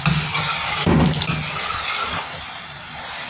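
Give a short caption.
Flat metal spatula scraping and stirring thick spiced gravy around a kadhai, over a steady sizzle.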